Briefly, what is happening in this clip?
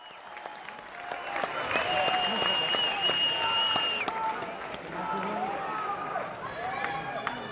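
Fight-night crowd cheering and applauding.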